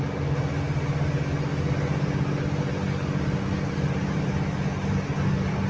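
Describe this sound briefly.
A heavy truck's engine drones steadily, heard from inside the cab while cruising on the highway.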